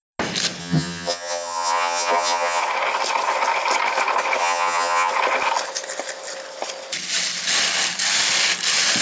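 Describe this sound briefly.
Gloved hands kneading soft bread dough in a glass bowl, with many small sticky clicks and pats.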